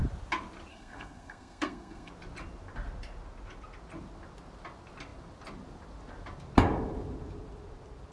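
Steel hull and lifting chain straining on an engine hoist as the hull is raised: scattered sharp metallic clicks and creaks, then one loud metal clank about six and a half seconds in that rings out for about a second.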